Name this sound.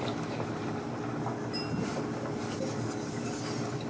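dishes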